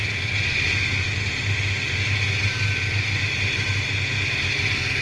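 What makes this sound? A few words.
snowmobile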